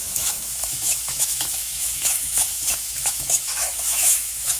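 A spatula stirring and scraping mushrooms in thick gochujang sauce around a nonstick wok, in many short, irregular strokes, over a soft sizzle of the sauce frying on high heat.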